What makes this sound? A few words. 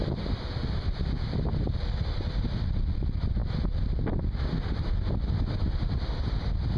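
wind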